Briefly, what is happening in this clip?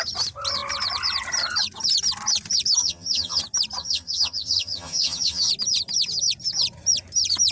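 Chicks peeping rapidly and continuously in a high pitch.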